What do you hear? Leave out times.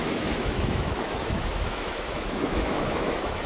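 Sea surf washing and breaking over shore rocks, with wind buffeting the microphone.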